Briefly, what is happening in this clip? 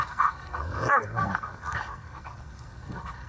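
Two Alaskan Malamutes play-wrestling.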